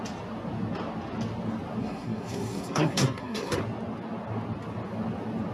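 Dice and chips clacking on a felt craps table as the dice are pulled back with a dice stick and chips are handled, with a cluster of sharp clicks about halfway through, over a low steady hum.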